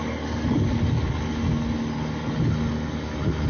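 Kubota DC105X combine harvester's diesel engine running steadily under load while cutting rice, heard through a modified aftermarket exhaust with a hissing, airplane-like note. There are a couple of brief louder surges.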